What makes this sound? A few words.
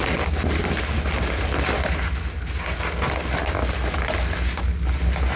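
paper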